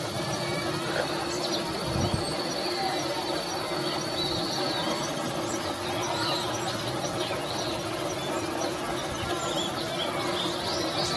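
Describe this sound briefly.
Insects chirping and trilling in the background.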